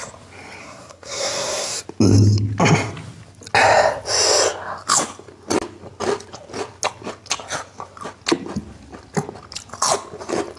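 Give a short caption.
Close-miked mouth sounds of a man eating rice and mutton curry by hand: wet chewing and smacking, with crunchy bites mixed in, in an irregular run of clicks.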